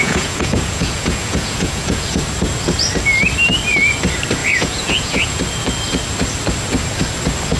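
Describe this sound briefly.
Machete blade chopping into packed sandy soil.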